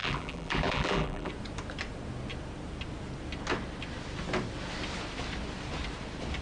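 A clock ticking quietly, about twice a second. Early on, a short loud clatter as a corded telephone's handset is put down on its base, and two softer knocks a few seconds later.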